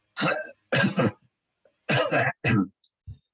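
A person coughing and clearing their throat: two pairs of short, harsh coughs, the first pair about half a second in and the second about two seconds in.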